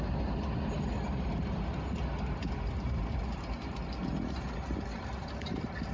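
Low rumble of a freight train rolling away from the crossing, fading steadily, with scattered light clicks.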